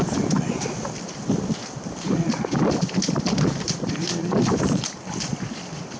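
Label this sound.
wind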